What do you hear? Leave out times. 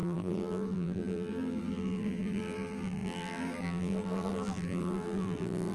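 Small motorcycle engine running and revving continuously while the rider holds a wheelie, its pitch wavering with the throttle. Voices are mixed in.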